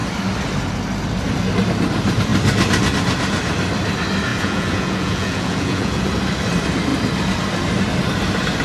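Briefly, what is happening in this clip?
Freight train rolling on the rails.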